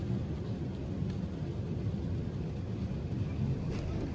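Steady low rumble of an Airbus A380 on final approach, its engine and airflow noise heard from inside the passenger cabin. A faint click comes about four seconds in.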